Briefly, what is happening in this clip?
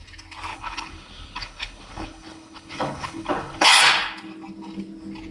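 Hard plastic clicks and knocks from spider-wrap security tags being handled and their wire cables stretched, coming in scattered bursts.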